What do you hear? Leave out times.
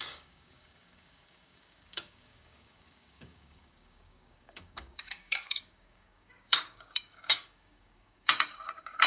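Kitchenware clinking and scraping in several clusters of short clicks and knocks. A glass baking dish is drawn off a metal oven rack and set down on the stovetop, and a metal spatula scrapes against the glass dish as it cuts into baked pasta.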